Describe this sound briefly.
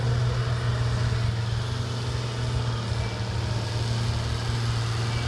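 CBT 1105 tractor's diesel engine running steadily under heavy load while pulling a weight-transfer sled down the track.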